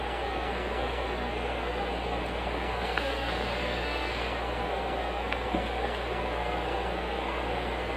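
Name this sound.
power tool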